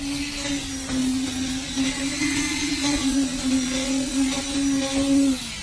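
Handheld electric concrete vibrator with a flexible poker shaft, running in fresh concrete to consolidate it. It gives a steady motor hum that sags in pitch shortly before the end.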